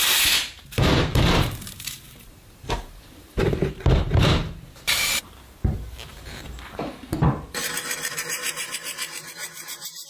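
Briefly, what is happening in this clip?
Wood lathe turning a wood-and-epoxy blank, with a hand-held turning tool cutting the spinning work.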